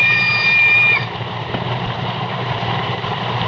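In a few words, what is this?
train whistle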